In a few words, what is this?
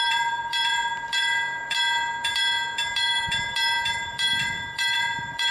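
crossing bell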